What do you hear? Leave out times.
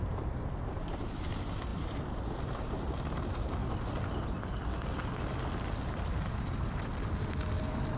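Steady rush of wind and tyre noise from a Heybike e-bike being ridden.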